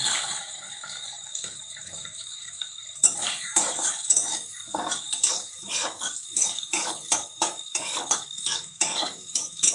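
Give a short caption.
Chopped onions and green capsicum sizzling in hot oil in a steel kadai, a steady hiss.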